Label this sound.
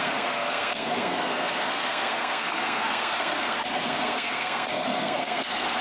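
forging hammer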